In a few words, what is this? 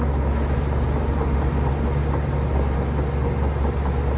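bulldozer engine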